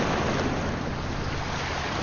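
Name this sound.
ocean waves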